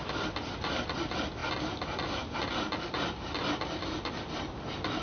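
A pencil scratching over split green wood, tracing the outline of a spatula blank in quick repeated strokes, about three a second.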